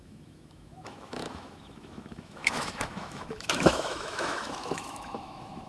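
Water sloshing and splashing against a kayak hull, with sharp knocks on the boat about two and a half and three and a half seconds in as gear is moved about.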